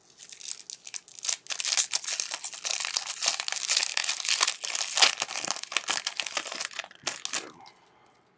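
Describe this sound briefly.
A trading-card pack being torn open, its wrapper crinkling, as the cards are slid and flicked through by hand.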